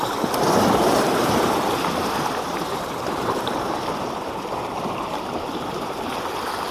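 Sea waves washing and sloshing against boulders at the waterline. The wash swells about half a second in, then settles to a steady surge.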